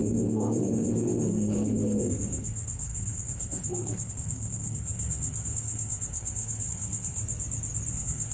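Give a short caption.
Crickets chirping steadily in a fast, even high-pitched pulse.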